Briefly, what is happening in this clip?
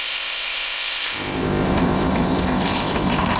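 Ultrasonic cleaner running with a steady high hiss while it cleans gunked-up airsoft pistol parts.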